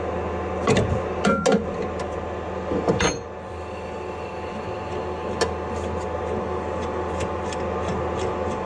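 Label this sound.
CNC mill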